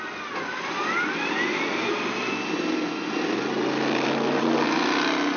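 Lifted Chevy pickup's engine revving hard as its tires spin in deep mud. The pitch rises about half a second in and then holds high.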